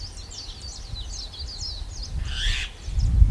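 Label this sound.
birds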